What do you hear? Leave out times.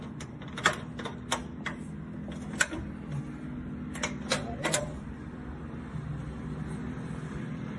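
Sharp metallic clicks, a dozen or so at irregular intervals, from a door's lever handle and thumb-turn lock being worked by hand. A steady low hum runs beneath.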